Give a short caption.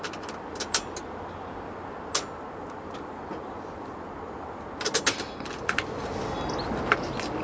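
Car key and key ring clicking and jangling in the ignition lock of a Mercedes Sprinter van as the key is put in and turned to position 2, about a dozen sharp clicks over a steady low hum.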